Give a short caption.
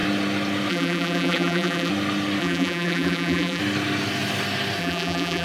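Beko WMB81241LB 8 kg front-loading washing machine running, its drum turning with a steady hum.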